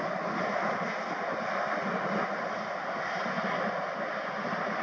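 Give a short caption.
The Rolls-Royce Trent XWB jet engines of an Airbus A350-900 run steadily as the airliner rolls slowly past along the runway, a dense jet rumble and hiss.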